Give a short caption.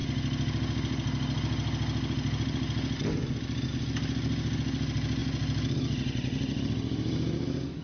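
Royal Enfield Continental GT 650's parallel-twin engine with a Stinger 2-into-1 aftermarket exhaust: a click.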